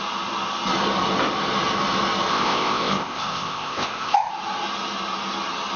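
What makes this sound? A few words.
steam locomotive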